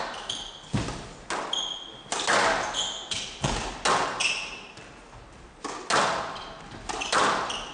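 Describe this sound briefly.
Squash rally.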